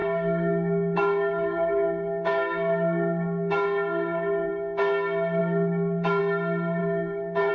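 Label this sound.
bell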